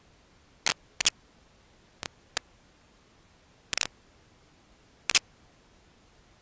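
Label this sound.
clicks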